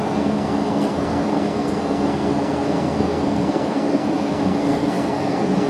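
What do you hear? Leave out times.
Rome Metro Line C train running, heard from inside the carriage: a steady rumble of wheels and running gear with a droning hum.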